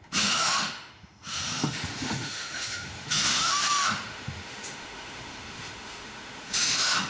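A power tool run in three short bursts of about half a second each, its pitch rising and falling within each burst, with a lower mechanical rattle in between.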